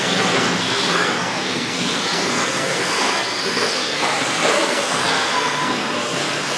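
Several 1/10-scale electric 4WD RC buggies racing on a dirt track: short high motor whines rise and fall as they accelerate and slow, over a steady dense noise.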